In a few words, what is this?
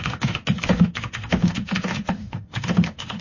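keyboard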